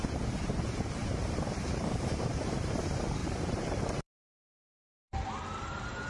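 Floodwater torrent rushing, with wind buffeting the microphone. It cuts off abruptly about four seconds in, and after a second of silence a siren wails in a slow rising tone over a low rumble, with a brief low thump near the end.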